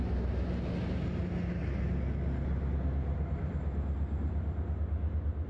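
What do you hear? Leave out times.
A diesel-hauled train passing, its wheels clacking over rail joints.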